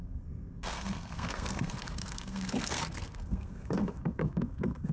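Rustling and crinkling as a caught sea bream is handled over a plastic bin. From about four seconds in comes a quick run of sharp knocks and slaps, roughly four or five a second.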